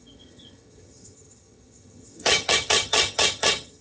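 A quick run of about eight sharp taps, a kitchen utensil knocked against a hard edge, starting about two and a half seconds in after near silence.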